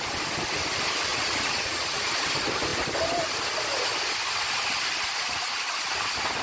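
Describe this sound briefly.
Heavy rain pouring down steadily, a dense even hiss of falling water.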